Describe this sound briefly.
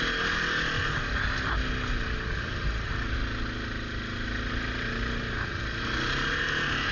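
ATV engine running while riding, heard close on board, its pitch rising and falling a little with the throttle over a steady hiss.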